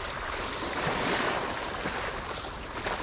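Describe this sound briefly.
Wind buffeting the microphone over the wash of sea waves.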